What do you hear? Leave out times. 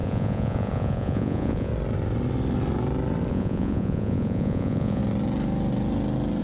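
Can-Am Outlander XMR 1000 ATV's V-twin engine, with an aftermarket Big Gun exhaust, running under a rider in mud.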